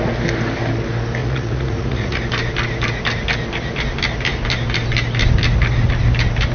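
Hand spray bottle pumped rapidly at a tire, a quick run of short squirts about five a second, starting a couple of seconds in and stopping near the end.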